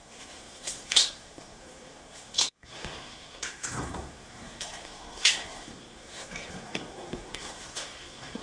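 Curved knife blade scraping the skin off a chayote in short, sharp strokes, with a soft knock about three and a half seconds in as a peeled chayote is set into a steel colander.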